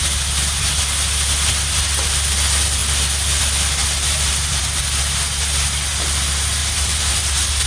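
Diced steak sizzling on a hot Blackstone propane flat-top griddle: a steady hiss, with a steady low rumble underneath.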